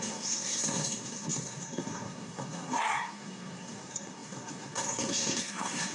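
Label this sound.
dog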